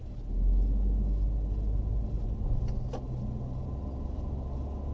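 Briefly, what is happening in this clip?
Car engine and tyre noise heard from inside a moving car.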